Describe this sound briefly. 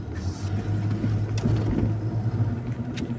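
Car engine and road noise heard from inside the cabin while driving, a steady low drone whose pitch steps up and down several times as the car's speed changes.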